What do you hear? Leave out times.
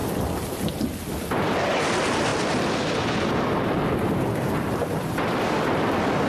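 Heavy rain with thunder: loud rolls of thunder follow one after another, each starting sharply and rumbling away.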